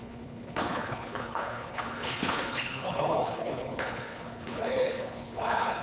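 Table tennis ball clicking off the paddles and table in a short rally, the hits starting about half a second in and coming roughly every second. Voices call out over the second half, loudest near the end.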